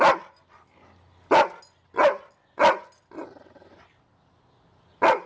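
A large dog barking: single sharp barks with pauses between, five loud ones and a weaker one, with the longest gap before the last bark.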